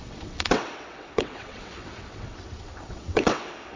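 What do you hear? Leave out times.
Killer Hog consumer firework cake firing.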